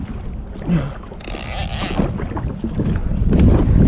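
Wind rumbling on the microphone and water splashing around a jet ski drifting at sea, with a brief splash about one and a half seconds in.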